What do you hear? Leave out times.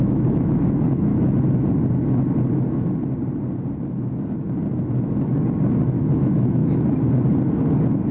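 Steady loud cabin noise of a Boeing 737-800 in flight.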